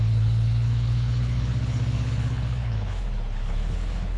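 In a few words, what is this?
truck engine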